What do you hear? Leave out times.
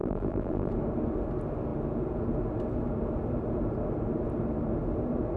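Steady rumble of a car driving at expressway speed, engine and tyre noise heard from inside the car.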